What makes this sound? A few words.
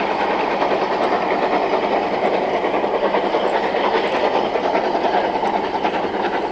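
steam train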